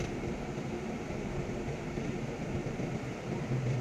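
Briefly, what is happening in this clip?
City bus in motion, heard from inside the passenger cabin: steady engine and road rumble.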